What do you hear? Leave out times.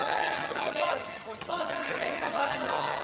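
Basketball dribbled on a wooden gym floor during a game, the bounces mixed with players and the bench shouting in a reverberant hall.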